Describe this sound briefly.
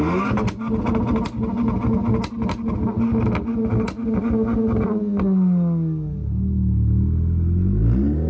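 Stage 2-tuned Volkswagen Golf GTI Mk7.5's turbocharged 2.0-litre four-cylinder revved through a custom-built stainless-steel exhaust system.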